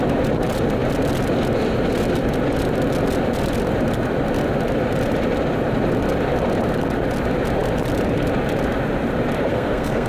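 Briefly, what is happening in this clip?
Steady road and engine noise inside a moving car's cabin.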